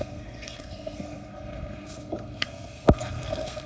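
Hooked catfish swirling at the surface of a lake, with faint light splashes and drips. One sharp, loud knock about three seconds in.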